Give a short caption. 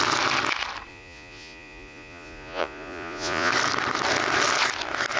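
Acrylic beads clattering against each other and a wooden bowl in two pours, played in reverse.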